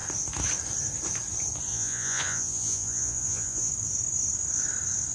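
A faint, steady, high-pitched insect trill that never breaks.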